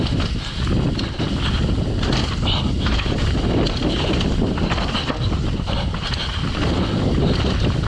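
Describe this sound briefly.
Wind rushing over the microphone as a mountain bike descends at speed, with its tyres running over dirt and rock and the bike rattling and knocking over rough trail.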